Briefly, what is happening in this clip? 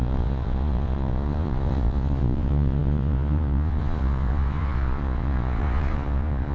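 Car driving along a road: a steady low rumble of engine and tyres.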